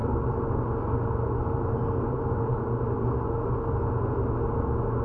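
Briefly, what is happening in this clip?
Wake boat under way: its inboard engine drones steadily while water rushes along the hull and the wake churns. The sound is muffled and unchanging.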